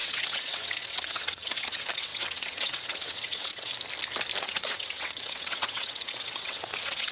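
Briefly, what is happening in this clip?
Breaded sand dabs deep-frying in hot oil in a steel wok: a dense, steady sizzle and crackle.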